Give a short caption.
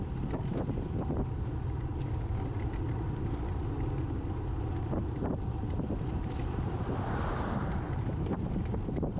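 Wind noise rushing over a cyclist's camera microphone during a fast road descent: a loud, steady low rumble.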